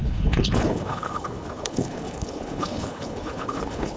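Aerosol spray can of black primer hissing steadily, starting about a second in. Wind rumbles on the microphone before it.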